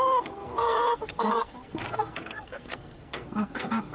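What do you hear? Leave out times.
Backyard chicken flock.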